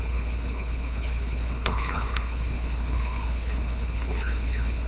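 Chicken biryani sizzling gently in the pot as it is stirred, with two sharp clicks of the spoon against the pot about two seconds in, half a second apart, over a steady low hum.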